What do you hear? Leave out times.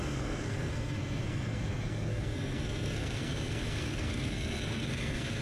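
Rebuilt, cammed 351 Cleveland V8 with extractors running at idle while its distributor is turned by hand to add ignition advance.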